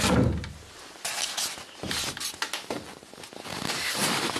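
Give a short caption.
Irregular knocks, scrapes and rustling of a person clambering among old wooden beams and boards, jacket brushing close to the camera.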